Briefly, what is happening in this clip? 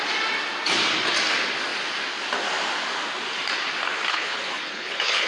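Ice hockey play: skates scraping the ice, with sticks and puck clacking now and then and a few brief shouts.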